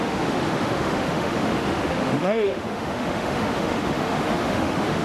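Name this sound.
river rapids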